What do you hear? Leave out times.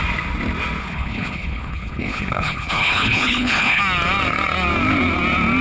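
Dirt bike engine revving up and down again and again as it is ridden round a motocross track, heard from a helmet-mounted camera.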